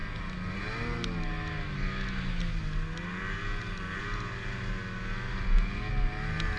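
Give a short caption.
Snowmobile engine running hard through deep powder, its pitch rising and falling again and again as the throttle is worked, over a steady rushing hiss. A few brief louder knocks stand out.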